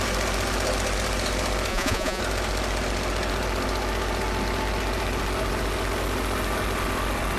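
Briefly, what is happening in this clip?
Fiat 480 tractor's three-cylinder diesel engine running steadily under load as it drives a wheat thresher, with the thresher's drum and straw being fed in mixed with the engine.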